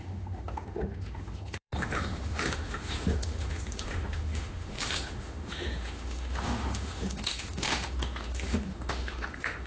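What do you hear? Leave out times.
American bully dog eating raw chicken.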